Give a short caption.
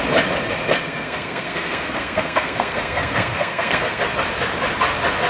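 Coaches of a steam-hauled passenger train rolling past close by, wheels clattering over the rails.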